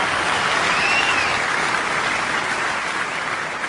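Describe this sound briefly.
Applause from a crowd.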